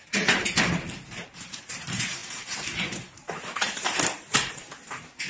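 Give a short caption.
Irregular knocks, clicks and rattles of steel parts being handled: the chain-drive plate of a mobile shelving rack being fitted to its frame.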